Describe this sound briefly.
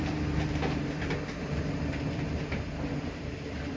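Heavy diesel engine of a 16-axle self-propelled modular transporter running steadily under load as it creeps along with a 220-tonne HRSG module. It makes a droning hum with scattered knocks and creaks.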